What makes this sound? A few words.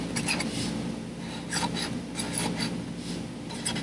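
marker writing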